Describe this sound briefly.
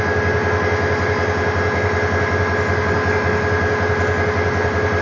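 Diesel locomotive of a passenger express approaching.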